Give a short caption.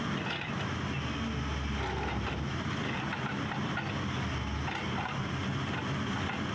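Hydraulic breaker hammer on a Caterpillar excavator pounding boulders in rapid, steady strokes over the excavator's diesel engine.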